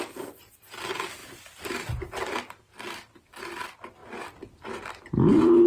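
A thick, hefty kettle-cooked potato chip being chewed: crisp crunches about once a second. Near the end a closed-mouth hummed "mm" comes in.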